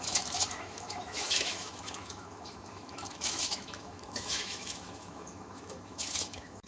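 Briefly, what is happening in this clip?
Large pot of water at a rolling boil, bubbling, with several louder irregular splashy pops.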